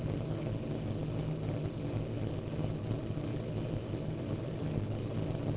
Southville, Bristol, Bristol, City of Bristol, UK - Noisy Air Vent on Pavement
Yellow air vent on pavement making loud clicking noise, recorded with NTG-2 onto minidisc.
20 December 2014, 20:00